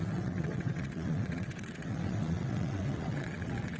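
Road traffic at night: a steady low rumble of vehicle engines.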